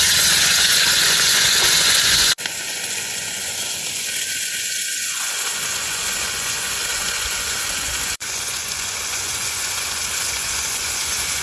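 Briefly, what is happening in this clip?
Raw chicken pieces frying in hot oil in a frying pan over a wood fire, a steady sizzle.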